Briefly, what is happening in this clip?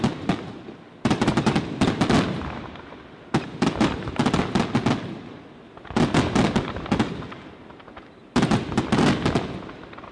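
Aerial fireworks display: after a brief quiet moment, loud volleys of rapid bangs and crackles.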